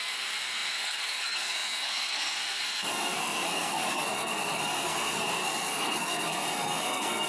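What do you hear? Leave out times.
F-22 Raptor's twin F119 turbofan engines running steadily: a high turbine whine over a rushing noise.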